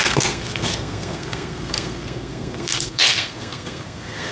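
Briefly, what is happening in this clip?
Packaging crinkling and rustling as it is handled, in several separate short bursts, with cardboard box handling among them.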